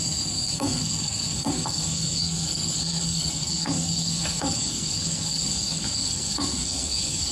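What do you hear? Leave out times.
A steady, high insect chorus, with a handful of sharp clicks at irregular intervals over it.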